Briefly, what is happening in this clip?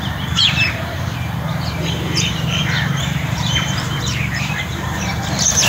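A flock of sparrows chirping.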